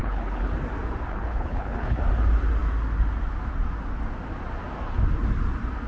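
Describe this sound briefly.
Road traffic on a town street: cars and a van passing close by, over a steady background of traffic noise.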